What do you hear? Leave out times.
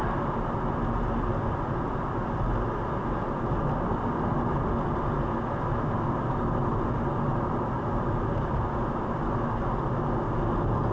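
Steady road and engine noise of a car driving, heard from inside the cabin.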